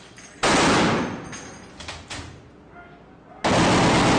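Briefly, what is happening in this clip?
Ship-mounted .50-calibre heavy machine gun firing four short bursts of automatic fire, each one trailing off afterwards.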